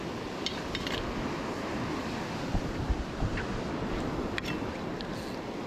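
Waves breaking on the beach, with wind buffeting the microphone and a few light clicks scattered through.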